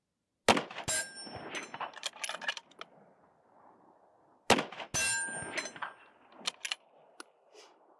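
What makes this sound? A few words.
rifle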